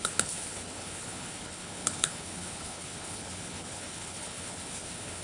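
Computer mouse button clicking: three pairs of quick clicks, about half a second in, about two seconds in and near the end, over a steady microphone hiss with a faint hum.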